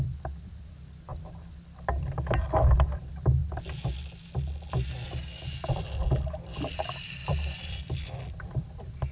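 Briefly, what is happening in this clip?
Low rumble of water and wind around a fishing kayak at sea, with frequent small clicks and knocks as a rod and reel are handled.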